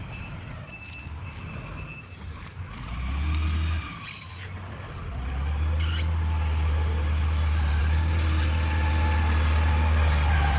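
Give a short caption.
Mitsubishi motor grader's diesel engine running under load as it works loose earth.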